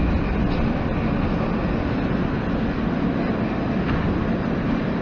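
Steady low rumble inside a New York City Subway J train car.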